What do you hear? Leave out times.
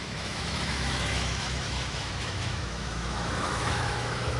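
Motor scooters passing close by on a wet street: small engines running.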